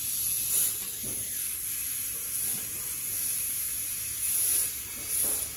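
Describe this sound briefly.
Aerosol transmission cooler-line flush hissing as it is sprayed through the cooler lines into a drain pan: a steady hiss with a few louder surges.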